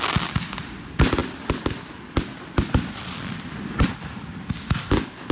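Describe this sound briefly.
Aerial fireworks going off in quick succession.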